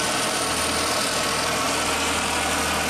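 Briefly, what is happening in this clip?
Vermeer SC1152 stump grinder's engine running steadily at close range.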